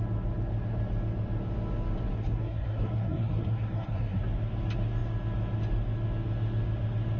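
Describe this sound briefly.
Caterpillar motor grader's diesel engine running steadily, heard from inside the cab as the machine works along cutting a channel.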